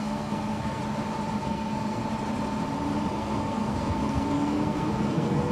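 Inside an electric tram: a steady electrical hum, and from about three seconds in the traction motors' whine rising slowly in pitch as the tram pulls away and gathers speed.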